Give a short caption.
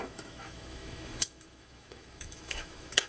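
Kitchen tongs clinking against a frying pan and a bowl while noodles are broken up and served.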